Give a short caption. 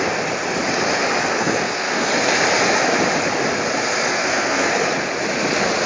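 Strong wind blowing across the microphone, mixed with the wash of choppy waves, as a steady rushing noise.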